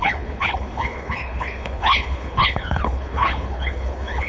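Five-month-old podenco hound pups giving tongue: many short, high yelps and yips in quick succession, several voices overlapping, the cry of hounds working a scent trail.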